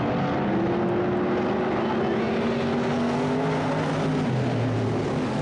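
Several IMCA Stock Car V8 engines running together as the cars circle the dirt track, their overlapping engine notes rising and falling in pitch.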